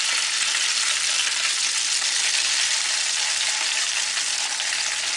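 Flour-battered chicken pieces deep-frying in hot oil in a small stainless-steel saucepan: a steady, dense sizzle with fine crackling from the bubbling oil.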